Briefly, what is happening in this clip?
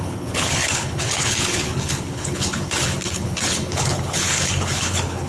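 Dried banana-leaf fibre strips rustling in short irregular bursts as they are lifted and threaded over and under each other in a weave.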